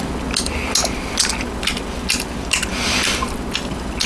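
Close-miked chewing of marinated pork ribs: wet mouth smacks and clicks about two a second, in a steady chewing rhythm over a low hum.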